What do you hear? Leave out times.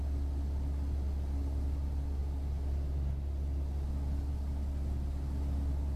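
Cessna 172's piston engine and propeller droning steadily, heard from inside the cockpit on final approach to landing.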